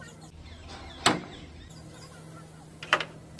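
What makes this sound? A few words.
knock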